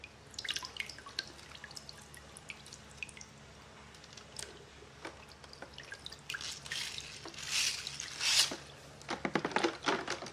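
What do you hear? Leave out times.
Water splashing and dripping in a shallow tub as plastic wind-up bath toys are handled and set paddling.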